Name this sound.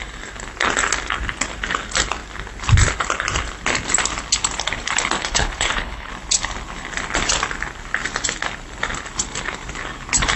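handling noise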